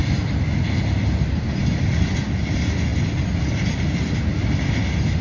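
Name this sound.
freight train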